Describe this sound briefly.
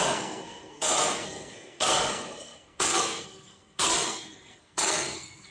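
Hammer blows on the steel mast of a tower crane being dismantled.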